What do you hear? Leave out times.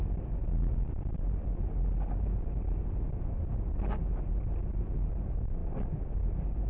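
Car driving, heard from inside the cabin: a steady low rumble of engine and road noise.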